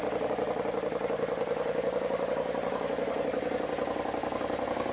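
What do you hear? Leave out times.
A straight-piped 2018 Polaris RZR Turbo S side-by-side, with a turbocharged twin-cylinder engine, idling steadily. The exhaust note is heard close to the twin tailpipes, with a fast, even pulse.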